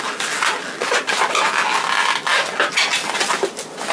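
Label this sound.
balloon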